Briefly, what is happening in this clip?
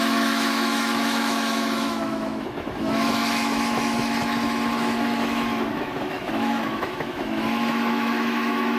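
Reading & Northern 4-6-2 Pacific steam locomotive #425 and its train passing close by, a dense rumble of the running engine and wheels on the rails.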